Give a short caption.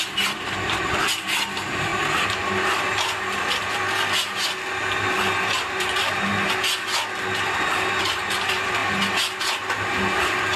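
Electric lime mortar pan mixer running: its roller wheel and scraper blades scraping and grinding through a lime, sand and soil mix in the steel pan. Underneath is a steady hum, with frequent clicks and knocks.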